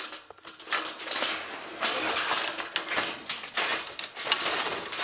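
Corrugated metal roofing sheets scraping and clattering against each other as they are slid into place, in repeated noisy surges.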